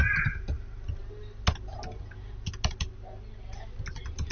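Computer keyboard typing: faint, irregular keystrokes coming singly and in short clusters.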